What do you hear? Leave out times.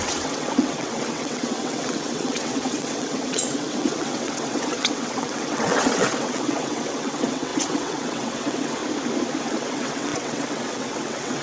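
Shallow rocky stream running steadily.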